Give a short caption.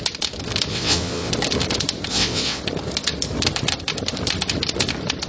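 Wood fire crackling in a fireplace: a faint, dense, irregular run of small pops and snaps.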